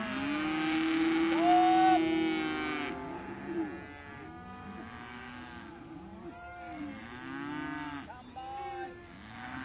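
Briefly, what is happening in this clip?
Weaner calves bawling.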